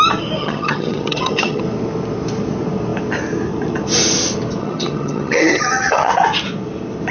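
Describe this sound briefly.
A young woman's stifled laughter and breathing in short bursts, muffled by the hand she holds over her mouth after scalding it with splashed boiling water.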